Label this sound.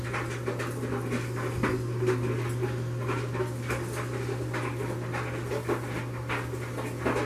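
clothes dryer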